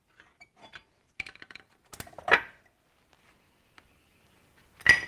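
Flathead screwdriver prying a brake pad out of a disc brake caliper bracket: light metallic clicks and scrapes of the steel pad against the bracket and its clips, with a louder clank about two and a half seconds in and another near the end.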